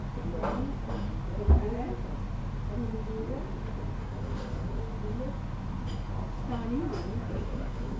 trattoria alla nuova speranza, castello 145, venezia